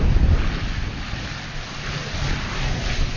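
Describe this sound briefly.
Gusty wind buffeting the microphone with a heavy low rumble, over the engines and propellers of an ATR 42 turboprop taxiing on the runway.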